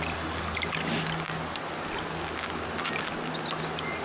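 Small drips and splashes of water at the side of a boat as a pike is released, with a bird chirping a quick run of short high notes about two and a half seconds in and again near the end.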